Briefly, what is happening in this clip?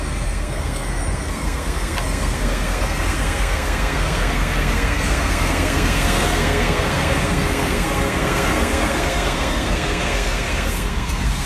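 Concrete mixer truck's diesel engine running close by.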